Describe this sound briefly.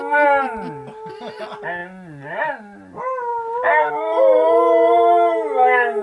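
Husky-type dog howling in long drawn-out howls, each starting high and sliding down in pitch, with wavering, yodel-like stretches and short breaks between them.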